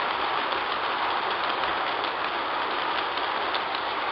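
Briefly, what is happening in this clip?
A large-scale (Spur G) model train running past on track laid on a carpet.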